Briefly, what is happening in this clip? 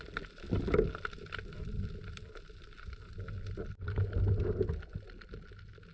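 Muffled water noise picked up through an underwater camera housing while a spearfisher swims at night.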